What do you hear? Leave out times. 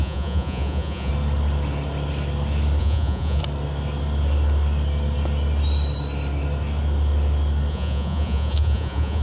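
A steady low hum with slow swells in level, like a machine running nearby.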